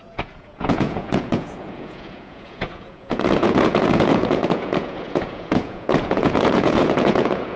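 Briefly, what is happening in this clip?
Aerial fireworks display by the Di Candia pyrotechnics firm: a rapid barrage of shell bursts and crackle.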